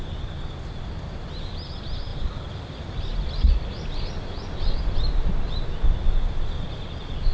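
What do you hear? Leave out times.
Birds chirping over a steady high trill and a low rumble of wind on the microphone.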